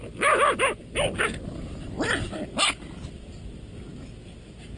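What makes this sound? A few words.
puppy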